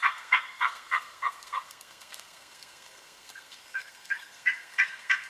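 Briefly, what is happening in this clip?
Turkey yelping.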